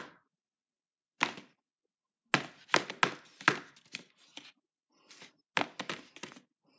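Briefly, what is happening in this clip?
Close handling noise from putting a sandwich together on a paper plate on a countertop.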